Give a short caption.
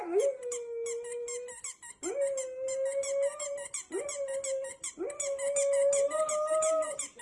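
A dog barking in rapid volleys.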